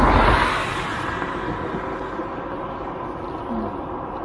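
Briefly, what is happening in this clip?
Road traffic.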